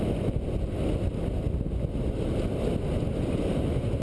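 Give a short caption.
Wind buffeting a handlebar-mounted GoPro's microphone, mixed with bicycle tyres rumbling over a dirt trail during a ride.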